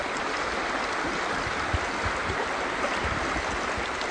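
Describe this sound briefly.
Steady rushing of a small, fast-flowing river current, with a few faint low thumps scattered through it.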